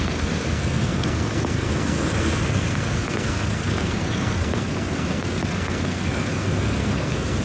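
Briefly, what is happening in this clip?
Steady rain falling, with road traffic running by under it.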